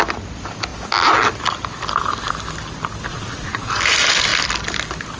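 A zippered soft plastic pencil case being handled: a short zip and rustle at the start, another brief scrape about a second in, and a longer rustle about four seconds in.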